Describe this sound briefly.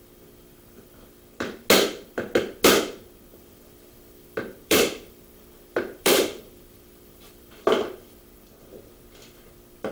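Hammer blows on a hand tool held against a wooden door panel.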